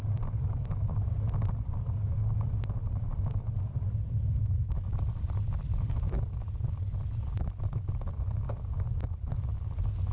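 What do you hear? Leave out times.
Bicycle ride heard through a GoPro's microphone: a steady low rumble of wind and tyre noise, broken by scattered sharp clicks and knocks as the bike jolts over the towpath.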